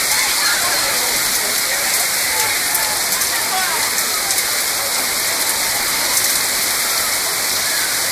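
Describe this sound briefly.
Torrential thunderstorm rain and wind make a loud, steady rushing roar with no let-up. People's voices call out faintly beneath it.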